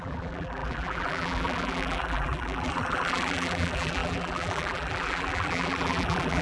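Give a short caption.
Airliner's jet engines passing on a crosswind landing.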